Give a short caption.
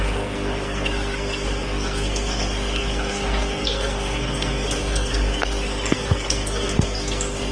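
Aquarium water trickling and dripping over the steady hum of the tank's pump, with a few sharp clicks scattered through.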